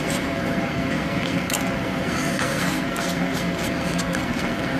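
A metal spoon scraping and clicking against a plastic pudding cup, with soft eating sounds, a few scattered sharp clicks over a steady low background hum.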